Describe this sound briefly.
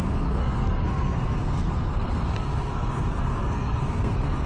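Kawasaki Ninja sport motorcycle cruising at a steady speed, its engine note held even under a loud rush of wind on the camera microphone.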